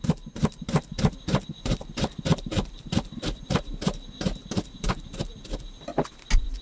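Kitchen knife slicing a whole raw potato into thin Hasselback cuts on a wooden cutting board. Each stroke ends in a crisp tap as the blade comes down on the foil-wrapped handles set either side, about three a second, with one heavier knock near the end.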